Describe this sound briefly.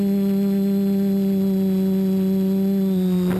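Multirotor drone's motors and propellers droning at a steady pitch in flight, heard close up from the onboard camera.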